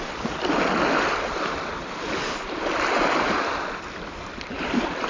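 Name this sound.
waves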